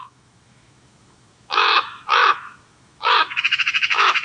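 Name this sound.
raven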